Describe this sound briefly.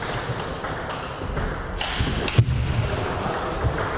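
Table tennis rally: the ball pinging off rackets and table.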